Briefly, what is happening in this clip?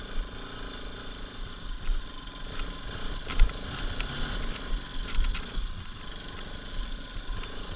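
Bajaj Pulsar RS200 motorcycle riding over a rough stony dirt track: engine running under a heavy low rumble, with the bike clattering and rattling over the bumps.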